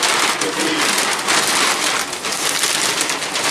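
Large sheet of paper rustling and crinkling as it is handled and folded, a steady crackle of many small crinkles.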